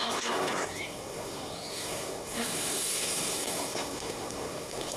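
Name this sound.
footsteps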